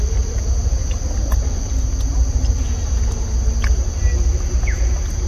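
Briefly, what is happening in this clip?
Insects droning steadily at a high pitch, with a constant low rumble beneath.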